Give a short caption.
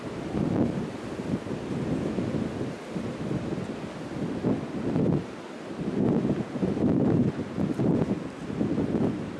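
Wind buffeting the microphone in gusts over a wash of surf for most of the first two-thirds.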